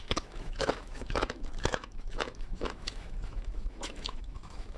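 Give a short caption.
A person biting and chewing seasoned chicken bones with crunchy cartilage on them: a quick, irregular run of crisp crunches with wet chewing between them.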